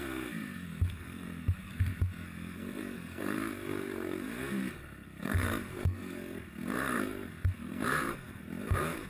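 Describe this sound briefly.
2012 Honda CRF250 four-stroke single-cylinder dirt bike engine revving up and down while ridden on a motocross track, its pitch rising and falling with throttle and gear changes.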